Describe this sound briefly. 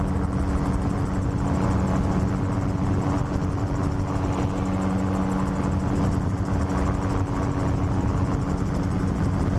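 Gyrocopter's engine and propeller droning steadily in level flight, with wind rushing past the open cockpit.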